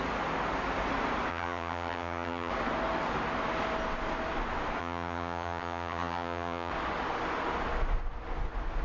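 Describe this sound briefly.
Steady highway traffic noise with a wheeled excavator's diesel engine running as it loads soil into a tipper truck.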